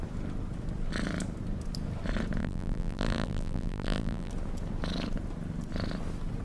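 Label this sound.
cat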